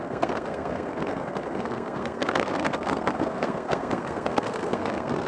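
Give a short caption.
Go-kart engine running under load, heard from onboard the kart, its pitch rising and falling as it speeds up and slows for the corners, with wind on the microphone and frequent sharp clicks.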